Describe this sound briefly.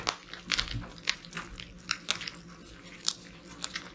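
Several cats chewing and crunching a grilled fish with its bones, a dense run of irregular close-up crunches and smacks.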